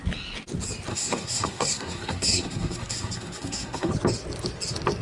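A No. 2 Phillips screwdriver turning out the screw that holds the door handle carrier mechanism in a BMW E53 X5 door: small metal clicks and rubs, with a sharper knock about two-thirds through. A quick run of high squeaky chirps sounds between about a half and two and a half seconds in.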